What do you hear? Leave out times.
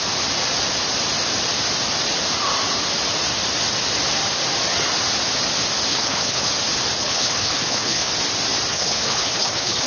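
Fountain jets and an artificial waterfall sheeting down a stone wall, giving a steady, even rush of splashing water.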